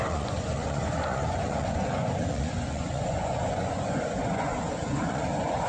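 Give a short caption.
Steady outdoor background noise: a distant engine drone that swells and fades gently, over a low rumble.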